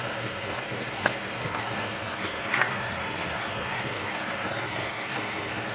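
Tomato-and-pea curry gravy boiling in a pan, a steady bubbling hiss, with a few faint clicks as a wooden spatula stirs it.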